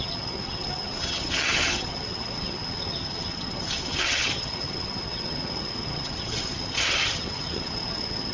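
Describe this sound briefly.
Black rhinoceros spray-marking its territory.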